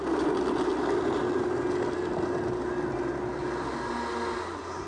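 Blendtec blender running on its Whole Juice cycle, blending whole lemons, strawberries and ice. It makes a steady motor whine over the churning of the contents, eases slightly as it goes, and stops abruptly near the end.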